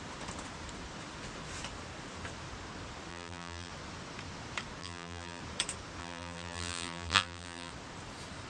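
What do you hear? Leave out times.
Scattered light clicks and knocks of objects being handled.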